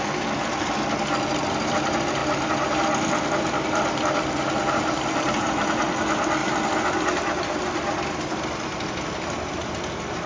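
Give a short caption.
Kalamazoo 9" x 13" horizontal bandsaw running, its blade cutting through a large round metal tube.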